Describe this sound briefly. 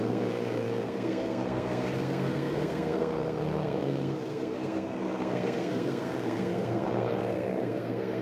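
Motorcycle engine running hard as it circles the wooden wall of a well-of-death drum.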